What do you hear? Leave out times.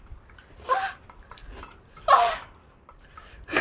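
Fork and spoon clinking and scraping on glass plates, with chewing, broken by a few short, loud outbursts of breath from a diner struggling with the chili heat.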